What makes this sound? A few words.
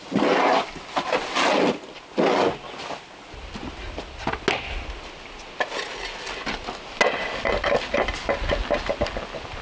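hoe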